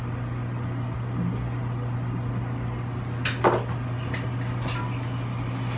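Steady low hum inside the passenger car of a TRA Puyuma tilting express train (TEMU2000), with a short knock and clatter about three and a half seconds in and a couple of faint clicks after it.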